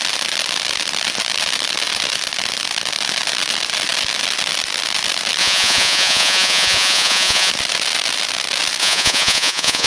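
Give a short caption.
Sirius fountain battery firing: a steady hiss of sparks thick with crackling pops.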